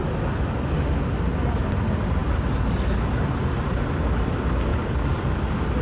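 Steady low rumble of outdoor background noise, even throughout, with no distinct events.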